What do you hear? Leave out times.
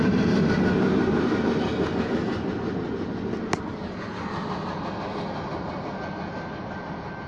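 Norfolk Southern freight train's cars rolling through a grade crossing, heard from inside a car.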